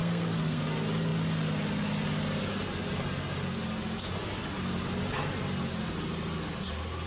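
Heavy diesel engine running steadily under some load, its pitch shifting a little, with a few light clicks over the top.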